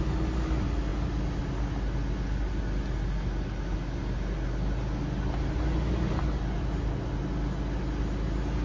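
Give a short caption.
A car driving on an unpaved forest road.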